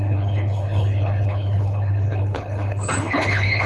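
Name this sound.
starter motor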